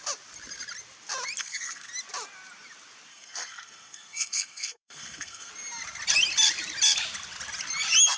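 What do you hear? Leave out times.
Parrots, rainbow lorikeets and crimson rosellas, chattering with short chirps and screeches throughout.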